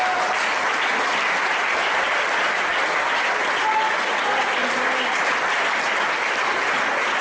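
A church congregation applauding, a steady, dense clapping.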